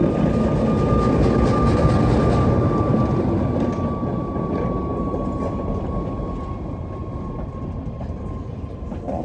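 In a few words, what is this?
diesel locomotive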